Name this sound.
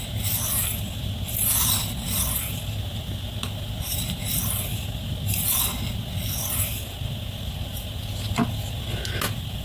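knife sharpening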